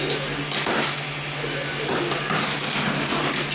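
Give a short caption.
Cardboard box being handled while its packing tape is slit with a utility knife: scraping and rustling of cardboard.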